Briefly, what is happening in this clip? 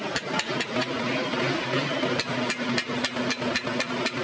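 Hammer striking a chisel into the edge of a truck radiator's tank where it joins the core.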